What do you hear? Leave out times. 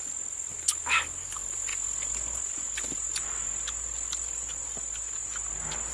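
Steady high-pitched insect chorus throughout, with scattered crunches and clicks from a machete cutting and peeling green banana and from biting into fresh pineapple.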